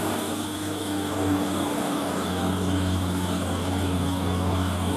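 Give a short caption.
Diesel truck and bus engines running as they pass on a road, the low engine note rising and falling, over general traffic noise.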